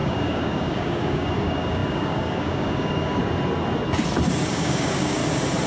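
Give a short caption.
CNC flatbed knife-cutting table with a conveyor, running while cutting sticker film: a steady machine noise with a faint high whine.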